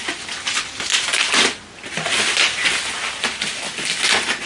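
A soundbar's white protective wrapping being handled and pulled off, giving irregular rustling and crinkling with a run of sharp crackles a little after a second in.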